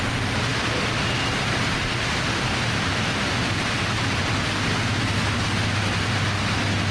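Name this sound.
room noise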